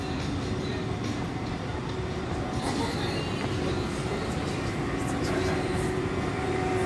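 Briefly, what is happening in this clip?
A train running past with a rumble and a steady whine.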